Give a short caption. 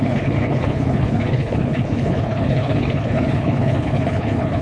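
Marine diesel engine running steadily, a constant low drone with no change in pace.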